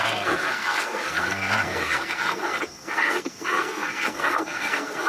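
Cattle lowing: two low moos, one right at the start and a longer one about a second in, each rising and falling in pitch.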